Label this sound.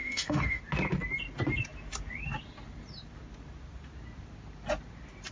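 parts handling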